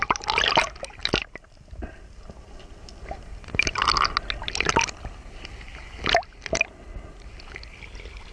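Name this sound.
water sloshing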